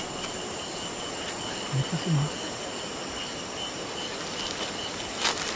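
Steady chorus of night insects, a pulsing high trill with a steadier, higher tone above it. About two seconds in come a few short low sounds, and near the end a few sharp crackles like footsteps in dry leaf litter.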